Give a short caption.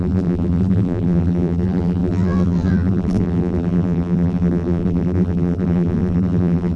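Steady rumble of an airliner's jet engines and rushing air, heard inside the passenger cabin.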